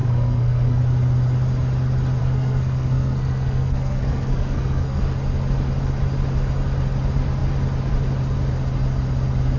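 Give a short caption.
Engine and road noise of a 1970 Chevrolet 2500 pickup heard from inside the cab while driving.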